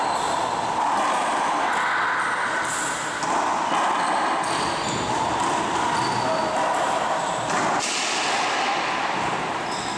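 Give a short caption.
Racquetball rally: the ball being struck by racquets and smacking off the court's walls and wooden floor again and again, sharp cracks that ring in the enclosed court.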